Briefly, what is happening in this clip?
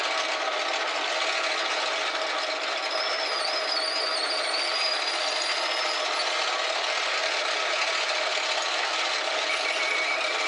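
Small benchtop metal lathe running steadily while a 1/4-inch twist drill in the tailstock bores through a spinning piece of brass.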